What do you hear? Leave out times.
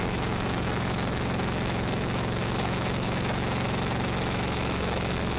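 A car driving at steady speed: an even engine hum and road noise that hold constant, with no change in pitch.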